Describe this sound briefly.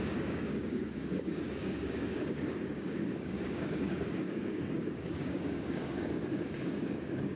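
Freight cars of a long mixed freight train rolling past at close range: the steady noise of steel wheels running on the rails, with no break.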